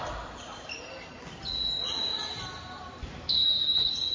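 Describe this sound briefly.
Indoor volleyball being played: sharp hits of the ball against hands and the wooden floor, with players shouting between points. Everything echoes in a large gymnasium.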